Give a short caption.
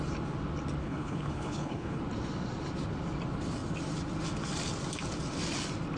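A person chewing a burger, with small scratchy rustles of the paper wrapper and soft clicks, over a steady low hum.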